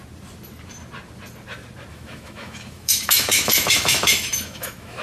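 Quick, breathy panting close to the microphone, starting about two and a half seconds in and lasting about two seconds, after a few faint ticks.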